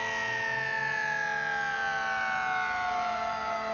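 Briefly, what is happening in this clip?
Fire truck siren wailing.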